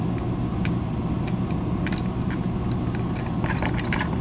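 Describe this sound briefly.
A few soft clicks and taps of hard plastic toy parts as the wings and legs of a Galoob Action Fleet droid starfighter are moved by hand, over a steady low room hum.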